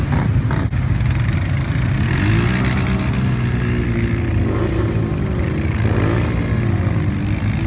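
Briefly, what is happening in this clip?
ATV engines running and revving.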